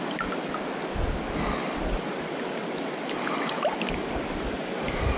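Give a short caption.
River water lapping against a canoe close to the microphone.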